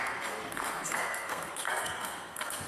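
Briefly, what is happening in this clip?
Table tennis rally.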